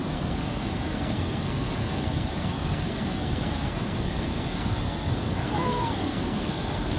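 Steady rush of a river in spate pouring over a low rock waterfall and rapids.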